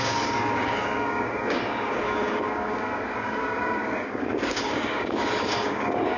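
Train running over a steel truss bridge, heard from inside the carriage: a steady rumble and rattle of wheels on the rails, with several sharp clanks in the second half.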